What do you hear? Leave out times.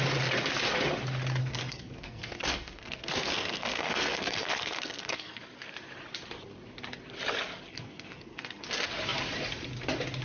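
Rustling and crinkling from a paper bag and potted ivy plants being handled, with scattered knocks.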